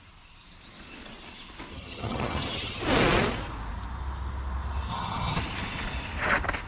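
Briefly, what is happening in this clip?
Mountain bike riding past close to the camera on a dirt trail.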